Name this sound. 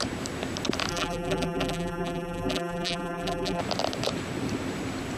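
underwater clicks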